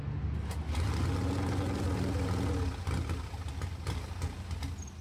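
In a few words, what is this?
motorcycle engine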